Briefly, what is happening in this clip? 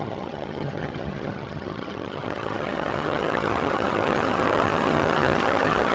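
Shallow mountain creek rushing over stones.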